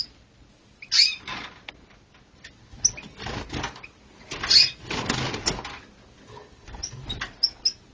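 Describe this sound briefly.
A small pet animal's scattered short, high chirps and squeaks, with irregular scuffling noises between them.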